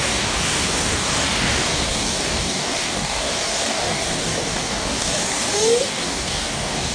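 Strong storm wind blowing through trees, a steady rushing noise. Two short rising squeals come through it, about five and a half seconds in and again near the end.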